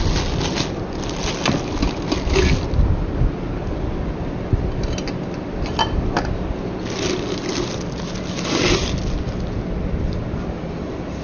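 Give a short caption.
Clear plastic wrapping crinkling and rustling as it is peeled off a stainless steel oil dispenser.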